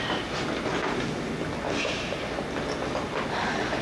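A woman crying without words: irregular sobs and catching, breathy sniffles.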